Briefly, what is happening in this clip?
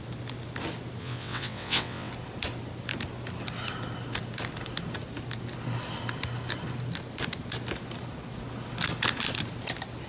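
Small, scattered metallic clicks and scrapes of a lock pick working the pin stack of an EVVA euro cylinder under tension.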